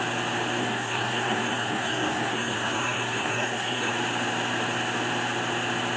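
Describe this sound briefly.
Power sanding: a cordless drill spins a foam-backed sanding disc against a spalted maple dish turning on a 1981 Delta 12-inch lathe, a steady whirr and hiss over the lathe motor's steady hum.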